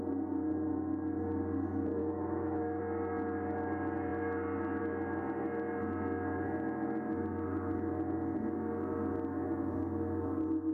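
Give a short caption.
A large planetary Jupiter gong being played continuously with a beater, ringing as a steady, unbroken wash of many overlapping tones over a deep hum.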